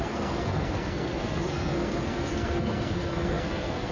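Street noise: a continuous low rumble of traffic with a steady hum running through it.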